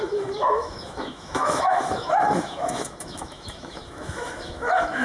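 Dogs whining and yelping, a string of short high-pitched calls that come in clusters, the busiest about one and a half seconds in and again near the end.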